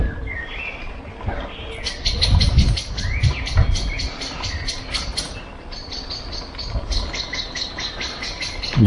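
A bird chirping in a fast, even series of short high notes, over low irregular rumbles and bumps from a bicycle rolling on cobblestones. Just before the end a motor vehicle's engine hum comes in loudly.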